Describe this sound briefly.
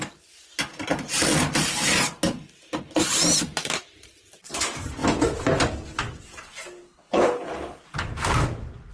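Cordless drill/driver backing screws out of sheet metal in several short bursts, its motor whine rising as it spins up, mixed with the rattle of the metal blower-housing cover being handled.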